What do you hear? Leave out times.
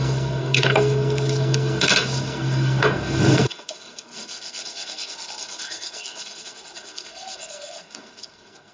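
Steady low hum with several sharp clicks as plastic quick-release bar clamps are handled on a wooden bench.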